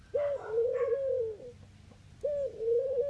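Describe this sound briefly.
Ringneck dove cooing.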